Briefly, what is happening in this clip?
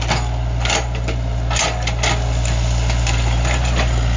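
Sany SY55C mini excavator's diesel engine running steadily while it works.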